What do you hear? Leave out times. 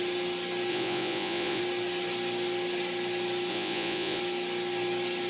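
Compressed-sawdust core plug press running, a steady mechanical hum with one strong constant tone over an even hiss.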